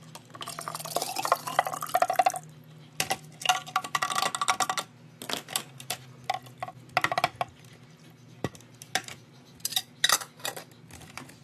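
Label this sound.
liquid pouring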